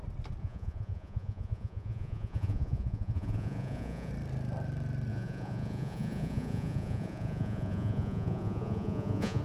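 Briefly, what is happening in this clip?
Motorcycle engine idling with a pulsing rumble.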